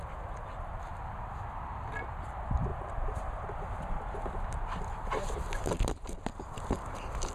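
Wind rumbling on the microphone, with several sharp knocks and thumps near the end, the loudest about five and a half seconds in.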